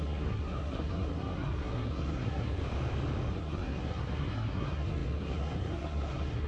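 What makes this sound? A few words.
vehicle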